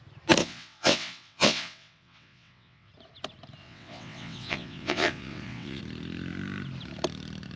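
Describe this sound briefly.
Several sharp cracks.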